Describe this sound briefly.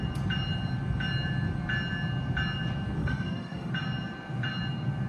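NJ Transit electric locomotive standing on a bridge.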